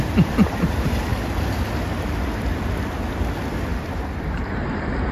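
Wind noise on the microphone over the steady rush of a fast-flowing river current, with a few short louder sounds just under half a second in.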